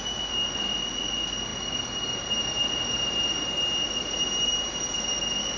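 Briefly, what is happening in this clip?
Industrial centrifugal blower fan running: a steady roar with a high-pitched whine on top.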